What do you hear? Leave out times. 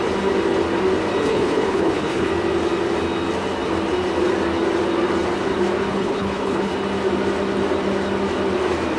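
MendelMax 3D printer's stepper motors whining as the Budaschnozzle hot end prints ABS at a reduced speed, the hum stepping between a few steady pitches as the head changes moves, over a steady background hiss.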